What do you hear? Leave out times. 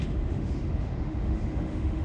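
Steady low motor rumble with a constant hum running under it, and a few faint light ticks.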